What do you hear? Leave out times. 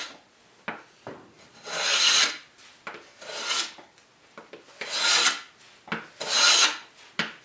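No. 4 bench hand plane with a freshly sharpened and honed iron shaving a board.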